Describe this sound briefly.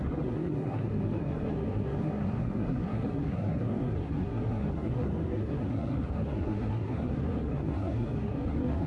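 Steady jet engine and airflow noise of an Airbus A320 heard inside the cabin from a window seat over the wing during the climb.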